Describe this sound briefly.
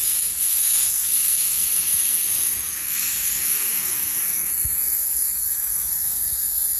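Airbrush hissing steadily as it sprays black paint.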